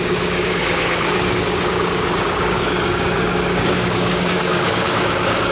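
John Deere 5310 tractor's three-cylinder diesel engine idling steadily.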